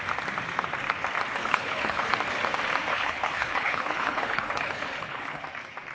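Spectators applauding, a dense patter of hand claps that dies away near the end.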